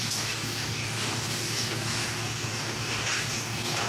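A steady low hum under constant background noise, with a couple of brief soft rustles.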